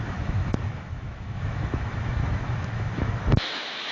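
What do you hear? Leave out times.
Rushing flash-flood water with wind buffeting the microphone.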